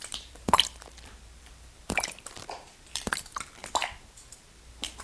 Flumet, France - Underground slate quarry
A simple sound of drops into an underground slate quarry, with a small sizzle sound when water reflux into calcite concretion.